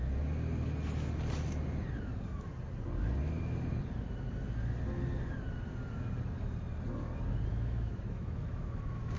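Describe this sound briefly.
A 4x4 vehicle's engine running under load as it drives, its low hum shifting up and down in steps, with a thin high whine that slides in pitch now and then.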